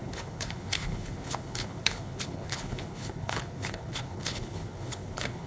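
A tarot deck being shuffled by hand, overhand, as cards are slid from one hand into the other: a quiet, irregular run of soft card flicks, several a second.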